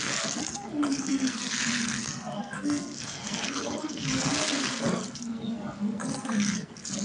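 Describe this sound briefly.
A bare hand kneading a wet mixture of boiled noodles, gram flour, beaten egg and chopped onion in a steel bowl.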